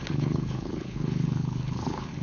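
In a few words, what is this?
cat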